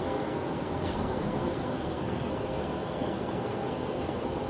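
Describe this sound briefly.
Bus engine and drivetrain running as heard from inside the bus while it drives.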